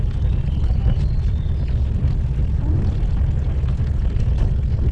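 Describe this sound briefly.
Steady low rumble of a bicycle ride over brick paving: wind buffeting the camera's microphone and tyres rolling on the pavers.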